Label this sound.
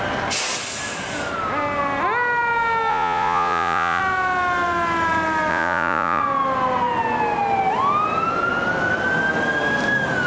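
siren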